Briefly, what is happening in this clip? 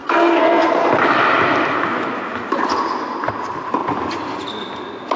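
Crowd applauding in an indoor tennis arena.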